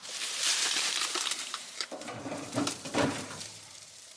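Dry brush and twigs rustling and crackling as someone pushes through them on foot, with a sharp snap of a branch about three seconds in.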